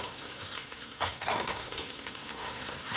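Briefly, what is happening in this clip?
Rice frying in a hot skillet with a steady sizzle of oil.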